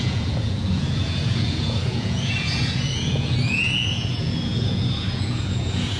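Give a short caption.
Zoo ambience.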